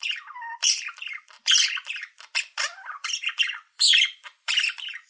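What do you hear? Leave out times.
Budgerigar singing: a fast, continuous warble of chirps, clicks and chatter, broken by a few louder, sharp squawks.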